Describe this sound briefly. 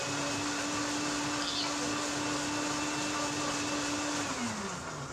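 Electric countertop blender running at a steady pitch.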